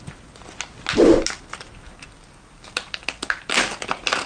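Small packaging bags crinkling and tearing as they are opened by hand, in scattered rustles with a louder one about a second in and a run of quick crinkles over the last two seconds.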